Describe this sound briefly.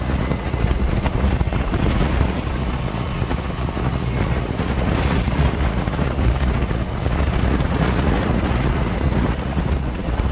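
Snowmobile engine running under way.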